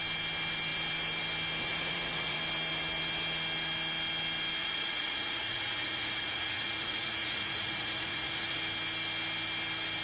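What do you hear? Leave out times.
Radio-controlled model helicopter in flight, heard from inside its fuselage: its motor and drivetrain give a high steady whine over a loud rush of rotor noise.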